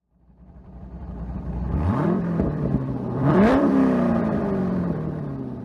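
A car engine accelerating hard. It fades in, climbs in pitch about two seconds in, drops back, then climbs again to its loudest about three and a half seconds in before its pitch and loudness fall slowly away.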